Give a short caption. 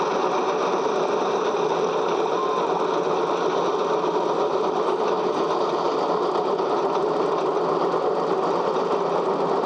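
Cine film projector running, a steady mechanical whirring clatter from the film transport.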